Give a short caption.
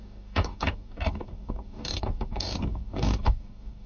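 Irregular clicks, knocks and clatter of covers being fitted onto battery busbars and fastened with a hand tool, over a steady low hum.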